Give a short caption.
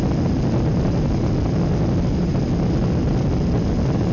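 Steady cabin noise of a Boeing 767-300ER in its climb: a low rumble of jet engines and rushing air heard from inside the cabin, with a faint high tone over it.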